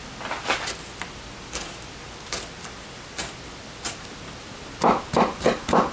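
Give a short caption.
Kitchen knife cutting on a wooden chopping board: sharp knocks in uneven runs with pauses between.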